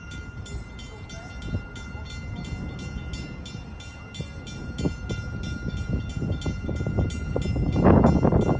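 Drawbridge warning bell, a Western-Cullen-Hayes bell, ringing rapidly at about four strikes a second with a lingering ring between strikes. Under it is a low rumble that grows louder near the end.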